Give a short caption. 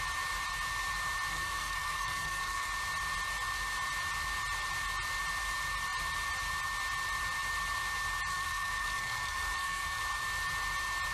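Small handheld hair dryer switched on.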